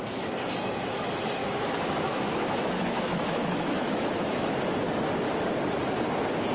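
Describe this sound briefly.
CSX autorack freight cars rolling past close by: a loud, steady rumble of steel wheels on the rails with a thin steady squeal underneath.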